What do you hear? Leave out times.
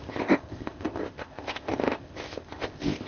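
A die-cast toy car's plastic blister pack and cardboard backing card being torn open by hand.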